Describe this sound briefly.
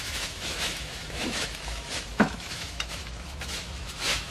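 Dry leaf litter crunching and rustling under footsteps and hands as cardamom is harvested at the base of the plants, in short irregular crackles.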